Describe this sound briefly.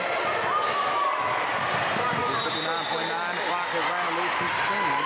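Busy gymnasium hubbub: many overlapping voices from players and spectators, with a basketball bouncing on the hardwood floor.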